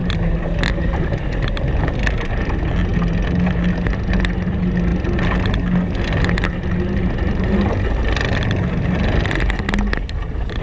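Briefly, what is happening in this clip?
Wind buffeting the microphone and water rushing past the hulls of a Hobie Cat 16 catamaran sailing fast: a loud, steady noise.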